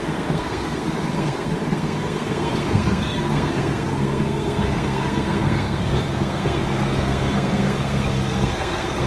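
Tractor engine running steadily at a low, even pitch that shifts slightly a couple of times, then fades somewhat near the end.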